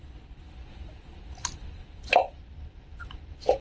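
A squishy foam toy carrot being gripped and squeezed in the hand, giving a few short pops, the loudest about two and a half seconds in.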